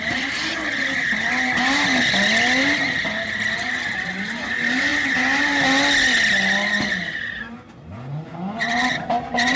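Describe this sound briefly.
Drifting car's tyres squealing in a long, steady, high squeal while its engine revs rise and fall over and over under throttle.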